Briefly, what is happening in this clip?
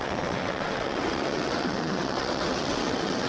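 Ocean surf breaking and washing on a beach, with wind buffeting the microphone; the wash rises and falls.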